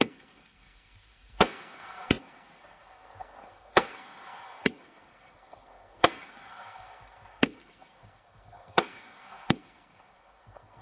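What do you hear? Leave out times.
Cutting Edge 'Lightning Strike' consumer firework cake firing.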